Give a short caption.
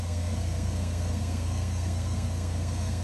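Cessna 182's piston engine and propeller running in flight, a steady low drone heard inside the cockpit.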